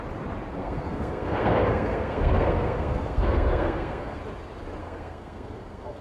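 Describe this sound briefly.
Explosive demolition of steel dockyard cranes.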